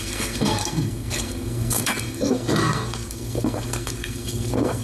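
Close-miked eating and drinking sounds: a paper napkin wiped across the mouth, then sips and swallows of Diet Coke from a plastic bottle, with scattered small clicks and crackles.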